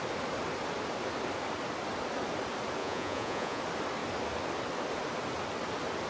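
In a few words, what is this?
river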